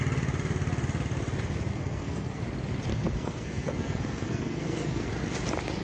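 A motor vehicle engine running close by: a steady low rumble with a fast, even pulse that holds its level.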